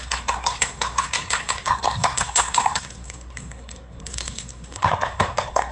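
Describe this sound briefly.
Kitchen prep sounds: scattered clicks and knocks of utensils against dishes.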